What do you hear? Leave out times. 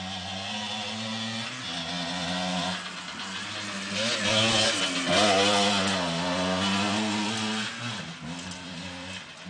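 Honda MTX 80 two-stroke dirt bike engine revving up and down through the corners of a dirt track.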